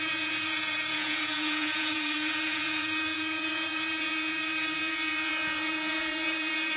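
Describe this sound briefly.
Mini DIY GRBL CNC engraver running: the spindle motor's steady high whine, with the stepper motors' higher tones shifting in pitch as the axes move and dropping out briefly several times.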